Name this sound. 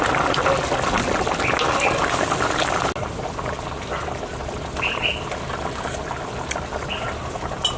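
simmering pot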